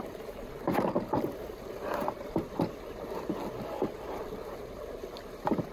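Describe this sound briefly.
Kitchen preparation sounds: scattered knocks and clinks of utensils and dishes.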